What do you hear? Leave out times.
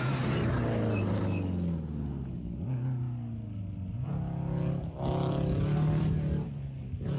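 Subaru Impreza rally cars' flat-four engines racing past one after another on a gravel stage, each revving up through the gears with quick drops in pitch at the shifts. The pitch falls away as each car goes by. About three passes are heard.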